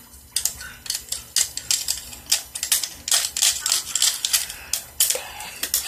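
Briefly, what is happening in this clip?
Fingers tapping on pens and markers standing in a pen cup for ASMR.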